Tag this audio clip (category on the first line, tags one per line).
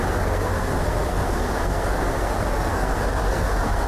Soundscapes > Nature
field-recording
meadow
phenological-recording
soundscape